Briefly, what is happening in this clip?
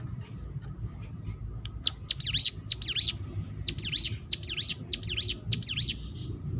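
Hill prinia (ciblek gunung) singing.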